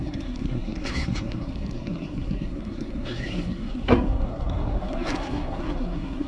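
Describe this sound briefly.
Small boat's motor running with a steady hum, with wind buffeting the microphone and water splashing against the hull.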